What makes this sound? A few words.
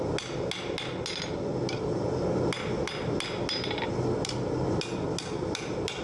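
hammer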